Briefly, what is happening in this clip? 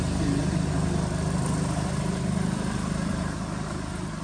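A motor vehicle's engine idling nearby.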